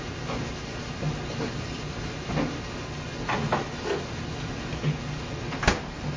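Light knocks and clinks as items are taken from a refrigerator and its door is shut, with one sharp click near the end, over a steady low hum.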